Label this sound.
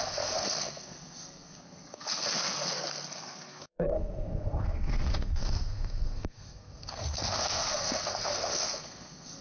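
water splashing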